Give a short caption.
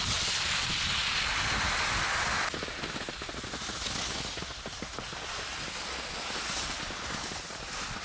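Wind buffeting the microphone mixed with a snowboard sliding over snow.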